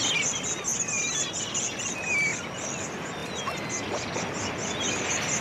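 Seaside ambience: a steady rushing noise under birds chirping in short rising and falling calls, mostly in the first half, and a high, rapidly pulsing chirr that runs on throughout.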